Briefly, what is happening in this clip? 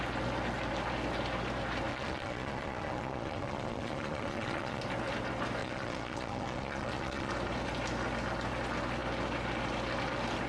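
Noodles, green beans and sausage sizzling in a wok as they are turned with tongs and a spatula, with faint scrapes and clicks of the utensils over a steady low hum.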